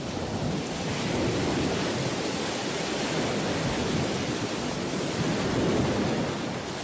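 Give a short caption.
Surf washing onto a sandy beach.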